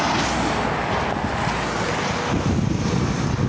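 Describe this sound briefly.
Steady rush of highway traffic passing under the bridge, with wind buffeting the microphone.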